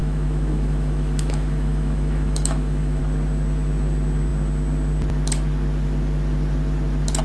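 Computer mouse clicking a few times, some of them quick double clicks, over a steady low hum.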